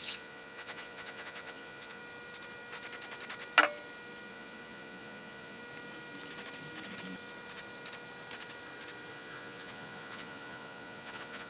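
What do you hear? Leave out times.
Scattered clicks and knocks of metal screw-jack parts being handled and set down, over a steady electrical hum.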